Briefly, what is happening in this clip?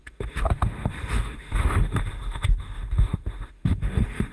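Mountain bike riding down a rough forest trail, heard through a handlebar-mounted camera: a continuous clatter of thumps and knocks as the wheels hit bumps and roots, over the rush of tyres on leaf litter.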